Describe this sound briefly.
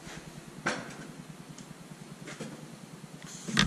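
A few sharp knocks and clinks of hand tools and parts under the hood of a pickup truck.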